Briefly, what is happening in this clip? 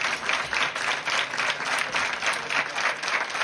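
A large crowd applauding, many hands clapping steadily.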